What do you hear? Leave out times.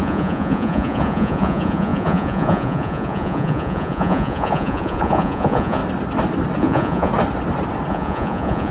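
Passenger coach of a diesel-hauled train running along jointed track, heard from the open window of the coach. A steady low rumble of wheels on rails is broken by irregular clicks and knocks.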